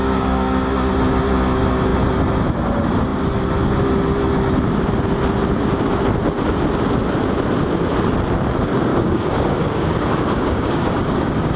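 Polaris RZR side-by-side's engine running at a steady speed while driving; from about two and a half seconds in, rushing wind on the vehicle-mounted microphone largely covers the engine's tone.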